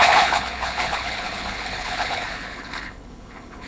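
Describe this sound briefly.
Small pedal ball bearings rattling and swishing in degreaser inside a plastic tub as it is swirled, in two spells.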